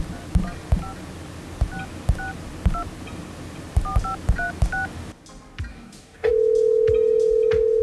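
Telephone keypad being dialed: about ten button presses at an uneven pace, each a soft knock with a short two-note touch tone. After a brief pause a single steady tone sounds for about two seconds and cuts off suddenly.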